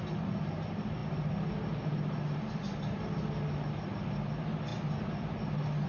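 A steady low mechanical hum over a noisy background, with a few faint high clicks.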